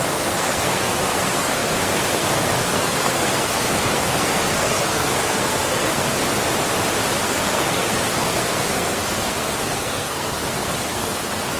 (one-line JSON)
{"title": "Natural Dam - Walking around Natural Dam", "date": "2022-04-12 11:48:00", "description": "Walking around the Natural Dam Falls", "latitude": "35.65", "longitude": "-94.40", "altitude": "204", "timezone": "America/Chicago"}